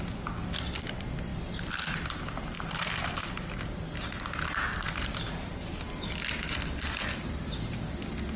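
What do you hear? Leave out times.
Baking paper crinkling and rustling as hands smooth and press it over dough in a metal baking pan, with scattered small clicks and crackles over a low steady hum.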